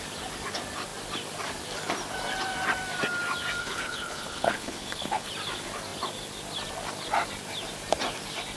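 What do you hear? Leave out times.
Steady outdoor hiss with faint scattered ticks.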